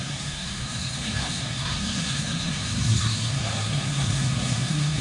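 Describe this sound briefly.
Small ATV (quad bike) engines running as the quads circle, a steady low drone.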